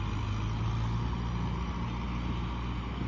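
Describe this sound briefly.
Kubota tractor's diesel engine running steadily under load as it pushes mud with a front dozer blade through a flooded paddy.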